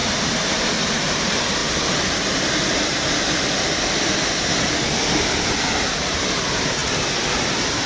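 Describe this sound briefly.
Waterfall.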